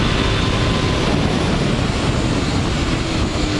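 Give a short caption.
Triumph Speed Triple's three-cylinder engine pulling hard onto a straight.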